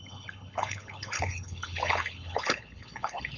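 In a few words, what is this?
fish splashing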